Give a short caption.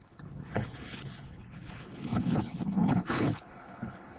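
Kitchen gadgets being handled: light clicks and taps of plastic and glass.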